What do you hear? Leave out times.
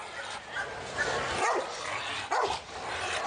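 A leashed Rottweiler barking aggressively in a guard-dog display, teeth bared.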